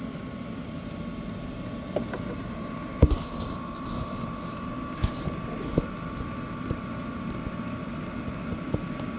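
Vevor diesel air heater running at its maximum setting, its fan hum and a thin whine climbing slowly in pitch as it spools up. A few sharp clicks come at irregular moments.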